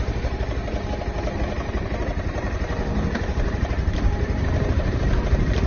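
Motorcycle engine running steadily at low speed, a low rhythmic thrum that grows a little louder in the second half.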